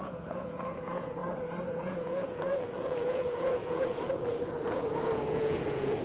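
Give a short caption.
Unlimited hydroplane's Lycoming T55 turbine engine running at speed.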